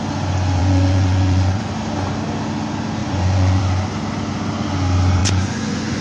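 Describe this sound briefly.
Hydraulic excavator's diesel engine running and labouring in repeated surges as the boom and bucket push against the swamp mud to free the bogged machine.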